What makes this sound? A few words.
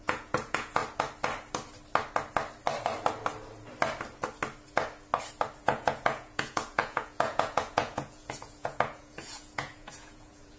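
knife chopping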